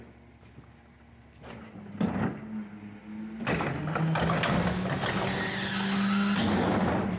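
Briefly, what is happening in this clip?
Autocar ACX McNeilus rear-loader garbage truck emptying a trash cart. A plastic cart rolls over asphalt and knocks as it is hooked onto the cart tipper.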